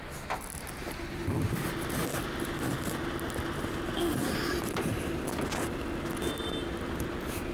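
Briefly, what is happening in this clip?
Car driving in monsoon rain: a steady engine and road hum that grows gradually louder as it goes, with irregular sharp taps of raindrops on the car.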